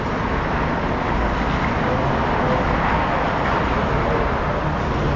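Steady background noise of distant road traffic, an even rumble and hiss with no single event standing out.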